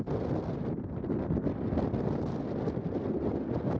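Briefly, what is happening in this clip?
Wind buffeting the microphone.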